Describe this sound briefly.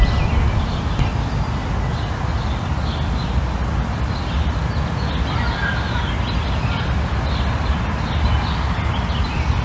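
Outdoor ambience: birds chirping and calling on and off over a steady low rumble.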